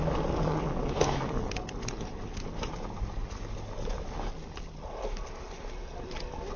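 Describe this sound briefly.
Bafang BBSHD mid-drive electric motor whining under power.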